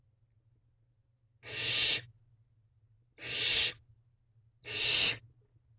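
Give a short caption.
Barn owlets giving harsh, hissing 'snoring' calls, the begging call of barn owl chicks.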